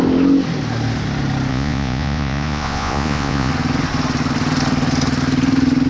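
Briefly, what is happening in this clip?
Dirt bike engine running at low speed while being ridden, its revs rising and falling several times.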